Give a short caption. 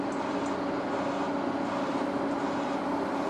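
Heavy construction machinery (a crawler crane and casing-drilling rig) running with a steady hum.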